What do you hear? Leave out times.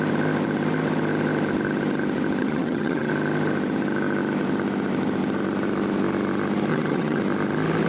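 RC Aero Products JC Evo 28cc gasoline model-airplane engine being started: about seven short pops with pauses between as it fires and dies.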